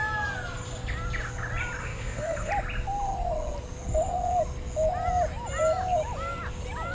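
Birds calling: a falling whistled note just after the start, quick chirps in the middle, and near the end a run of short arched notes about three a second. A faint steady hum runs underneath.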